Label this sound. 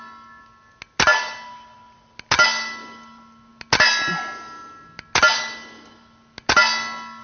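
gunshots and steel targets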